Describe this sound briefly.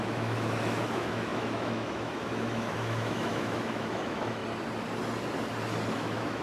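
R160 New York City Subway train running, a continuous rumble of wheels and running gear over a steady low hum that swells and eases.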